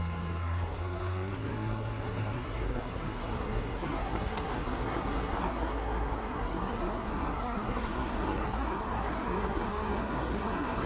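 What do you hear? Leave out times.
Steady roar of road traffic and wind noise on a bicycle-mounted camera, riding into a road tunnel.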